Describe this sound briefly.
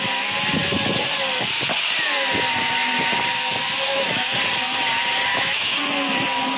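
Electric angle grinder with a sanding disc running while it sands wood: a steady motor whine over abrasive hiss, the pitch dipping and wavering as the disc is pressed and moved along the board.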